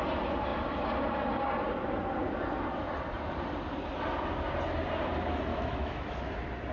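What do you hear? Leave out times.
Road traffic beside a pavement.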